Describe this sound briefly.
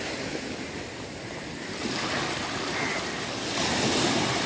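Small sea waves washing and breaking on a sandy shore.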